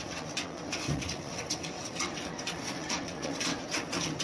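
Clicks and light taps of a PC case's solid side panel being handled and fitted onto the case, with a dull thump about half a second in.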